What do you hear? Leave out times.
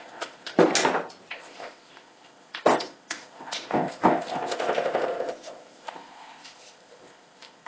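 Workbench handling noises while syntactic dough is worked into an epoxy mold shell: irregular clicks and knocks of tools and a wooden stick picked up and set down, with several longer stretches of scraping and rubbing.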